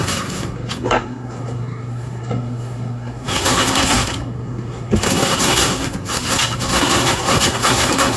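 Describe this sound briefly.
Hand-cranked Tupperware Fusion Master rotary cone grater shredding carrots.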